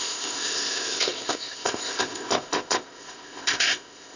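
Spoon stirring onion-tomato masala frying in a steel pressure-cooker pot, with a soft sizzle and a run of sharp clinks of the spoon against the pot in the middle; the sizzle is quieter near the end.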